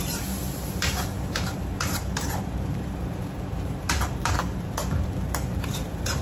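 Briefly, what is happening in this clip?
A metal spoon stirring a wokful of pork and vegetables, with irregular clicks and scrapes of metal on the wok. A steady low hum runs underneath.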